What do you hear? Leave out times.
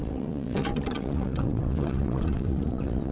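Wind rumbling on the microphone over choppy water, with scattered clicks and knocks as a hooked sheepshead is handled and unhooked in a kayak.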